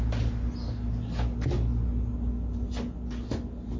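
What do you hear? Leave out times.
Tarot cards being dealt one by one onto a tabletop: about a dozen sharp taps and snaps at irregular intervals, over a low steady hum.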